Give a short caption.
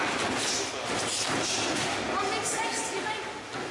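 Boxing-glove punches and kicks landing on gloves and bodies during sparring, a series of irregular thuds.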